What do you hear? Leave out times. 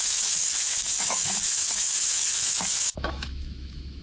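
Sliced onions and green chilli sizzling loudly in hot oil in a metal kadai, stirred with a metal spatula that clicks and scrapes against the pan.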